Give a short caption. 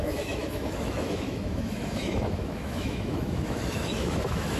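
Intermodal freight cars, double-stack container well cars and trailer flatcars, rolling past close at track speed: a loud, steady, deep noise of steel wheels on rail.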